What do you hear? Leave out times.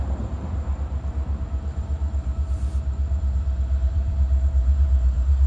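Norfolk Southern diesel locomotive approaching and passing close by at the head of a double-stack container train: a deep engine rumble that grows steadily louder.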